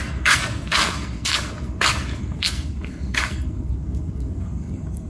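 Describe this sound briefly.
Footsteps on concrete paving.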